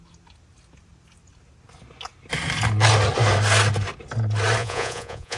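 Close-up chewing and crunching on pizza, starting about two and a half seconds in and going on in uneven spurts, with a few short low hums of 'mm' mixed in.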